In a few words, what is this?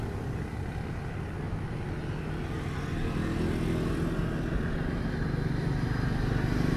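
traffic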